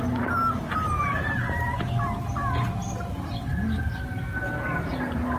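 A puppy whimpering and crying: a string of short, high, thin whines falling in pitch, with one longer whine about three and a half seconds in.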